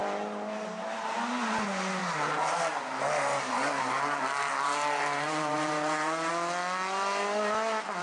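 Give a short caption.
Renault Clio hillclimb race cars taking a bend one after another. Each four-cylinder engine revs hard, rising in pitch as it accelerates and dropping at each gear change.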